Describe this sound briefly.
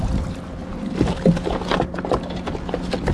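Irregular hard knocks and taps, many of them in quick succession.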